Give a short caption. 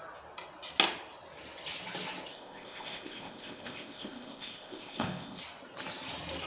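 Water boiling and sloshing in an enamel pot as cabbage leaves are put in to blanch.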